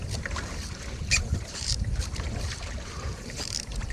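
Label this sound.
canoe paddle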